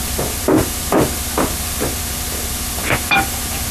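A few scattered, light taps of drumsticks, about five in all, irregularly spaced.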